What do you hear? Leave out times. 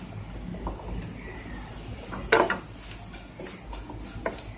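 Flat wooden spatula scraping and tapping against a nonstick kadai, stirring chopped onion, capsicum and wheat flour as the flour roasts on a low flame: irregular short scrapes and knocks, with one louder knock late on.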